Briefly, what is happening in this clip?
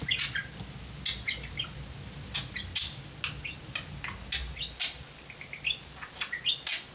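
Budgerigars chattering: a steady stream of rapid short chirps and warbling squeaks.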